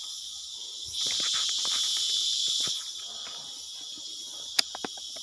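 Steady high-pitched buzzing of an insect chorus that swells louder for about two seconds, over light crackling of dry leaves underfoot, with one sharp click about four and a half seconds in.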